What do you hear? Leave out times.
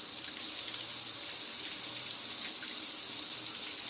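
Garden hose spray nozzle sending a steady jet of water onto the lid of a gas grill: a continuous, even hiss of spray and splashing with no break.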